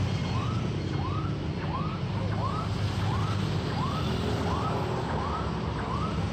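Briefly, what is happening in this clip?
A steady low motor hum.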